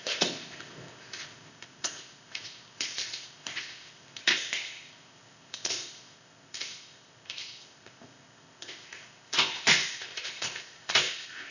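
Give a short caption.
Hand squeegee swiping over vinyl wrap film laid on a car's fuel door, pressing it down: a series of short scraping strokes, some in quick runs, with the film crackling as it is handled.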